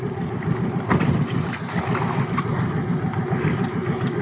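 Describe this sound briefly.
Small boat engine running steadily.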